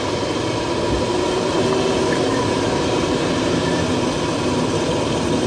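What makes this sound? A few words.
room noise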